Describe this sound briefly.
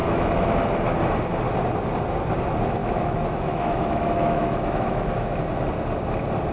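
Engine and road noise of a moving car heard from inside the cabin, a steady low rumble.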